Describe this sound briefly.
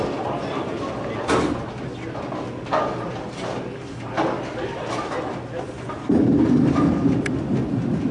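Bowling alley.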